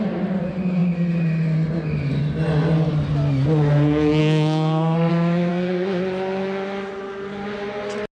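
Rally car engine passing close at speed: the note drops as the car slows for the bend about three and a half seconds in, then the revs climb steadily as it accelerates away. The sound cuts out briefly near the end.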